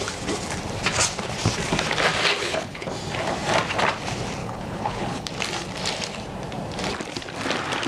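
Cardboard box being unpacked by hand: flaps folded back and paper sheets lifted out, with irregular rustling, crinkling and scraping of cardboard and paper.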